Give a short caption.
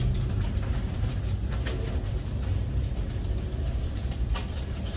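Yellow-gloved hand rubbing and wiping across freshly laid glazed ceramic wall tiles.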